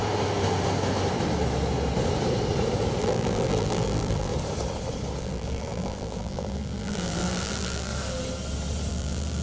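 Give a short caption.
Engine of an armoured 4x4 vehicle running as it drives, a steady low rumble.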